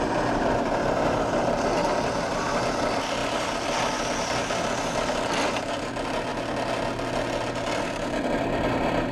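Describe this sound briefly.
Shop power tools working a wooden handle.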